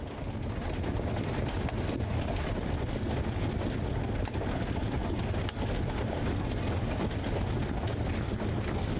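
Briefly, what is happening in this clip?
Hail falling hard on grass and concrete steps: a dense, steady patter of hailstones with now and then a sharp crack of a single stone striking close by, and wind buffeting the microphone.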